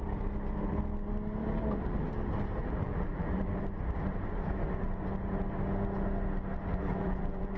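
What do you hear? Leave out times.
Alfa Romeo 164's engine heard from inside the cabin under hard driving: its pitch climbs as it accelerates and falls back at each shift or lift, several times over.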